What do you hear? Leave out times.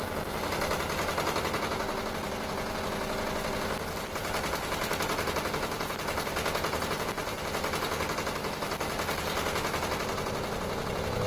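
Continuous crackling and sizzling of electric arc (stick) welding on steel, steady in level, with a faint hum beneath.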